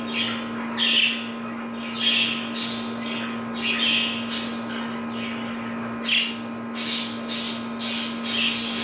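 Budgerigars chirping in a string of short calls, coming faster and running together in the last few seconds, over a steady low hum.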